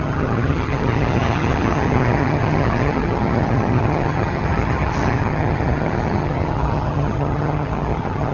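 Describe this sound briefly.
Steady city road traffic, cars and buses passing with a continuous low rumble.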